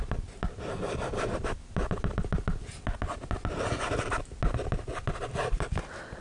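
A stylus writing on a plastic writing tablet held close to the microphone: runs of sharp taps alternate with scratchy strokes.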